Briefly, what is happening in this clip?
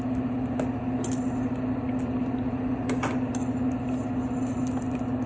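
Steady low hum from a kitchen appliance, with a few light clinks of a metal spoon against the stainless steel soup pot.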